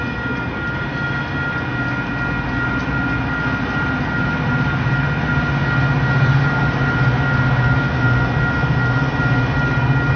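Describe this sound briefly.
Metra diesel commuter train approaching and passing.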